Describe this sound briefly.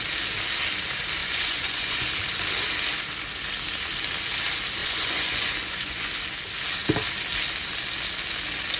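Shrimp and green beans sizzling in a nonstick frying pan: a steady frying hiss, with occasional scrapes and a few sharp taps of a slotted spatula against the pan.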